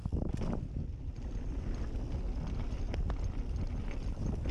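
Wind buffeting the microphone and a mountain bike's tyres rumbling over a dirt trail at speed, with scattered sharp clicks and rattles from the bike as it rides over bumps.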